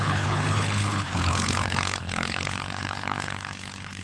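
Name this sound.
ATV engine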